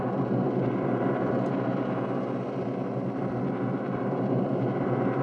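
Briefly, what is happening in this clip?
Steady low droning rumble with held tones underneath: a suspense drone laid under the scene, unbroken throughout.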